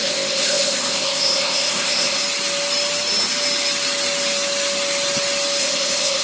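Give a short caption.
Vacuum cleaner running steadily as its hose is drawn over a cat's fur: an even rushing noise with a steady whining tone that wavers slightly now and then.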